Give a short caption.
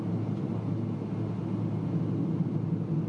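Twin-engine F-15J fighter taking off on full afterburner, its two F100 turbofans making a loud, continuous jet roar.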